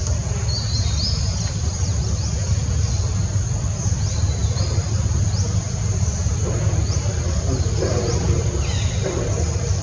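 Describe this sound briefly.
Steady high-pitched insect drone of outdoor ambience.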